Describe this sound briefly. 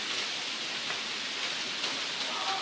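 Heavy rain pouring down onto a paved courtyard, a steady even hiss, with faint voices calling now and then.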